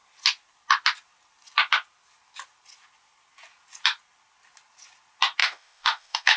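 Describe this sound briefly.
Silicone pop-it fidget toy having its bubbles pushed through by fingers.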